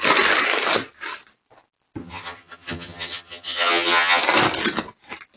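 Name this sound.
card pack wrapper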